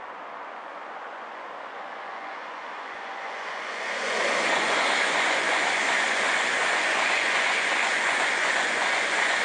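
Tokaido Shinkansen bullet train passing at high speed on the adjacent line: a rushing noise swells about three and a half seconds in, stays loud and even for some six seconds, then fades near the end.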